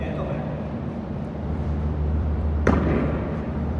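A thrown tennis ball hits the wall once, a single sharp thud with a short echo from the large hall, about three seconds in.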